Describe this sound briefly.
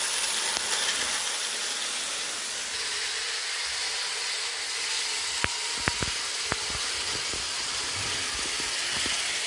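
Vintage Märklin HO model trains running on metal track.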